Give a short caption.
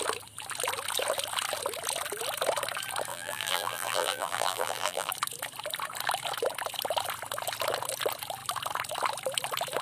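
Pond water trickling and splashing, with many small splashes, around koi crowding at the surface.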